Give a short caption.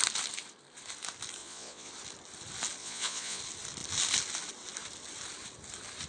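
Plastic bubble wrap crinkling and rustling as hands unwrap and pull it apart, in irregular spells of sharp crackles.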